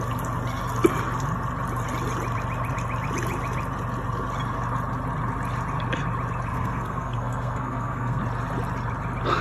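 Shallow water lapping and trickling faintly around a person's legs as they wade slowly, with one brief sharp click about a second in.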